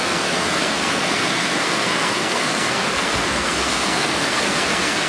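Large waterfall, about 100 m high and 30 m wide, pouring steadily down a rock face: an even, unbroken rushing of falling water.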